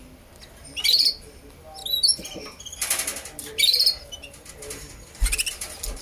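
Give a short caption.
Canary chirping.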